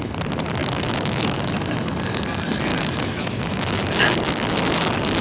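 Wind rushing over the microphone while riding along a road, with a motorcycle engine running steadily underneath.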